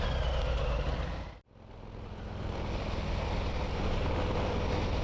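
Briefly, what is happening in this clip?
Motorcycle engine running with road and wind noise while riding.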